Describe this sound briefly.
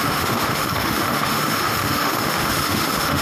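Motorcycle running at a steady cruise, its engine mixed with wind and tyre noise on a wet road.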